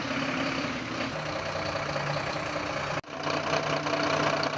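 Large truck engine running steadily at idle. The sound breaks off abruptly about three seconds in and resumes straight away.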